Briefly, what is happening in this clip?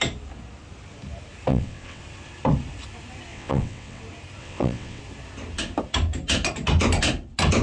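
Hammer blows and knocks on the wooden planking of a fishing boat's hold and cabin as it is being taken apart.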